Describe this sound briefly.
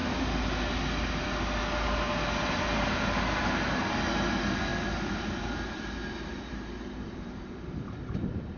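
DSB intercity multiple-unit train passing close by on the near track.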